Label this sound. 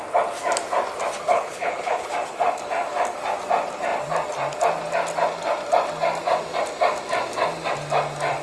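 model train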